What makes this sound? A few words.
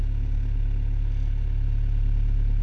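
skid steer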